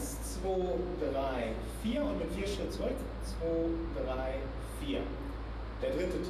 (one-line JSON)
{"title": "essen, old synagogue, installation", "date": "2011-06-08 22:59:00", "description": "On the first floor of the synagogue you can find a video installation that shows and describes traditional dances - her the sound of a speaker describing the movements that you can follow while watching.\nProjekt - Stadtklang//: Hörorte - topographic field recordings and social ambiences", "latitude": "51.46", "longitude": "7.02", "altitude": "76", "timezone": "Europe/Berlin"}